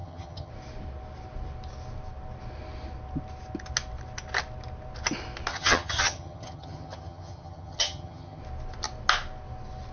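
Sharp metallic clicks and knocks from an AR-15 rifle being handled and turned over, a handful of them, mostly in the second half, over a faint steady hum.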